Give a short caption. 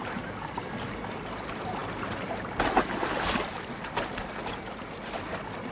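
Water splashing and sloshing in a stone fountain basin as hands churn it, in irregular splashes over the steady trickle of the fountain's spout.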